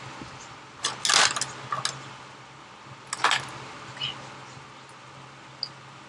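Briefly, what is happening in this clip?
Makeup brush and products being handled on a table.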